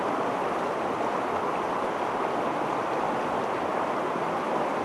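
Creek water running: a steady, even rush with no breaks.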